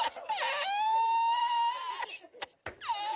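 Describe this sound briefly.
A man laughing hard in high-pitched, drawn-out squeals, broken by short gaps for breath.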